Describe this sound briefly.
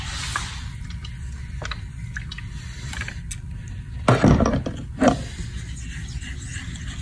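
A few knocks and clicks.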